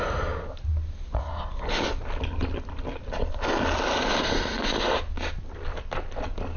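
A man slurping thin noodles from seolleongtang beef-bone soup and chewing, close to the microphone. The longest and loudest slurp comes about three and a half seconds in and lasts over a second, with shorter slurps before it and wet chewing clicks between.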